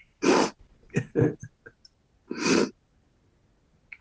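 A man's laughter trailing off into two long, breathy exhalations about two seconds apart, with a short laugh sound between them.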